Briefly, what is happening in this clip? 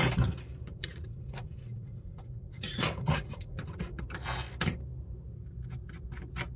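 Irregular small clicks, taps and light scraping from hands handling the plastic case of an Asus Chromebox 5 mini PC and a precision screwdriver on a tabletop, over a low steady hum.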